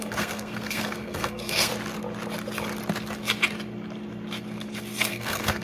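Clicks, knocks and short scrapes of kitchen handling as a tomato, a plate and a knife are picked up and set down on the counter, over a steady low machine hum.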